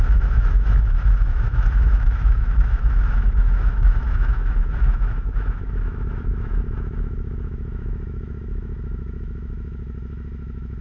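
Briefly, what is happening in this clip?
Wind rumble on a helmet-mounted camera's microphone over a KTM 990 SMT's V-twin engine at cruising speed.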